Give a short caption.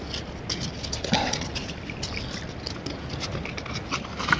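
A freshly landed mackerel flapping on shingle, giving many quick, irregular taps and rattles of pebbles.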